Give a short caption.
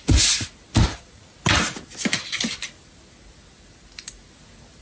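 Paper sticker sheets and planner pages being handled and slid across a desk.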